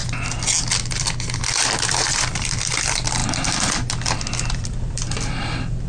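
A foil trading-card pack being torn open and its metallic wrapper crinkled as the cards are pulled out. It is loudest about two seconds in and dies away after about four seconds.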